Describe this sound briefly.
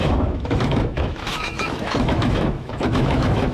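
Rear-loader garbage truck's packer blade crushing trash in the hopper, a dense run of cracking and crunching over a low mechanical rumble.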